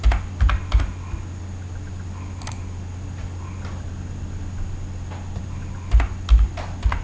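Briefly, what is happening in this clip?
Computer keyboard keys typed in short bursts of a few keystrokes with pauses between, as numbers are keyed in. A steady low hum runs underneath.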